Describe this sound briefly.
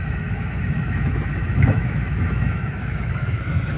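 Car driving along a street, heard from inside the cabin: a steady engine and road rumble.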